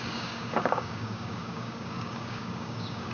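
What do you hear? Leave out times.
Steady low background hum of a computer or room fan, with a few computer mouse clicks.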